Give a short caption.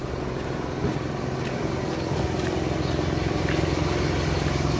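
A motor vehicle engine running steadily.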